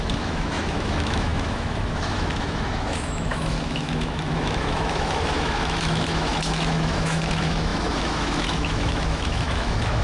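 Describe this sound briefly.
Bicycle riding over flagstone and brick paving: a steady rush of wind on the microphone and tyre rolling noise, with scattered small clicks and rattles as the wheels cross the joints in the pavement.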